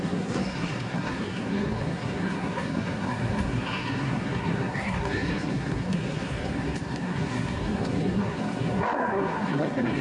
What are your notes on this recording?
atmosphere in the core of the town towards the end of war; tower bells ringing 11a.m., a few commentaries of citizens about taking care